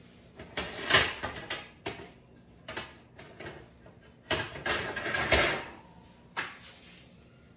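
Metal sheet pans clattering and scraping as they are slid onto wire oven racks: a string of knocks and scrapes, loudest a little over four and a half seconds in.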